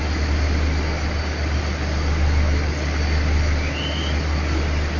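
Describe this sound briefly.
Diesel multiple-unit passenger train's engines running with a steady low hum beside the platform as the train starts to pull away.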